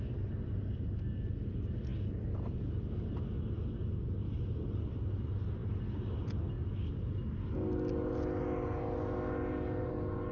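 A train's steady low rumble, with its horn sounding a held chord of several notes starting about eight seconds in.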